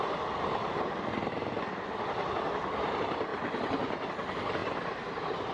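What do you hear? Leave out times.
Passenger coaches of a long train passing close at speed: a loud, steady rush of wheels on rails with some clattering.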